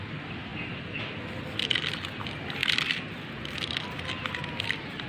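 Coarse salt grains crunching and pattering as a handful is sprinkled and rubbed over raw yellowtail scad in a plastic tub. The irregular gritty crackles start about one and a half seconds in.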